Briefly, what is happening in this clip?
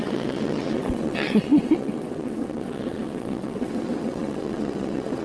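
Steady low drone of a vehicle engine idling.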